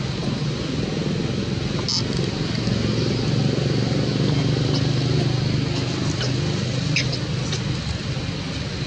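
Low steady hum of a distant motor vehicle engine, swelling slightly midway. A few brief high-pitched clicks sound over it, the loudest about one and a half seconds in.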